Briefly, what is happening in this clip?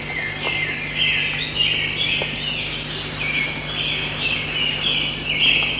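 Swamp ambience: insects chirring steadily, high-pitched, with birds calling in quick repeated chirps.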